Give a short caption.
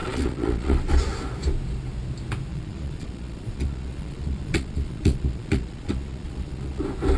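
Metal parts of a Kanzaki gearbox shaft assembly being handled and fitted by hand, giving scattered light metallic clicks and knocks with some rubbing, over a steady low hum.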